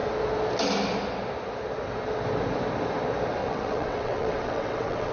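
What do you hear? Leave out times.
Steady hum of a large CNC faceplate lathe as its 4-metre faceplate turns slowly.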